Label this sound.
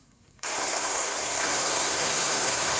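chainsaw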